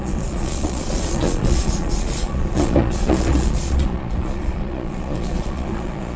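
Tokyu 5000 series electric commuter train running, heard from inside the passenger car: a steady rumble of wheels on rail with some hiss, and a quick pair of wheel-over-rail-joint clacks about two and a half seconds in.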